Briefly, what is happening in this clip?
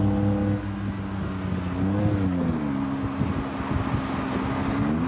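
Tuk-tuk engine running under way, with road and wind rush.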